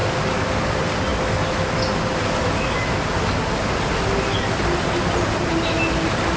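Rushing water of a rocky mountain stream, a steady, even rush of rapids over stones. A few faint high chirps sound above it now and then.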